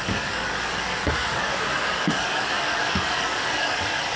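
Footsteps climbing into and walking across a motorhome's floor, five dull thumps about one a second, over a steady blowing noise like a running fan.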